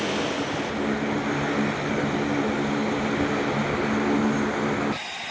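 Aircraft engines running on a flight line: a steady drone with a low hum that cuts off abruptly near the end, leaving a quieter steady hiss.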